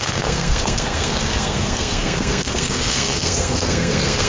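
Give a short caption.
Honeybees buzzing steadily with a low hum around an open hive, with scattered light clicks and scrapes as a wooden frame stuck with propolis is worked loose with a frame grabbing tool.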